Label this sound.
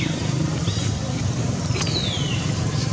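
animal call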